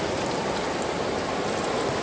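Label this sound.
river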